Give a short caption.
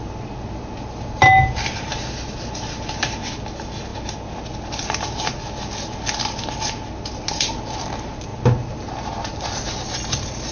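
Nori-wrapped grated nagaimo frying in shallow oil in a frying pan.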